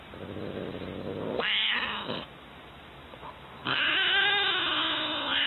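Tabby house cat yowling: a low, drawn-out moan that swells into a short cry about one and a half seconds in, then, after a pause, a longer yowl from about three and a half seconds in that rises and falls in pitch.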